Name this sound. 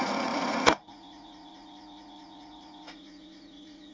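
phase converter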